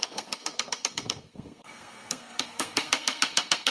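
A hammer tapping a wooden wedge into a tenon joint: quick runs of light, sharp taps, about eight or nine a second, with a short pause about one and a half seconds in and a last few taps near the end.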